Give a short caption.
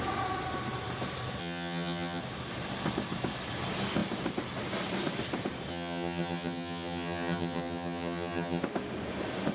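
Freight train of loaded covered hopper cars rolling past at speed, the wheels clicking and clattering over rail joints in an uneven rhythm under a steady rumble.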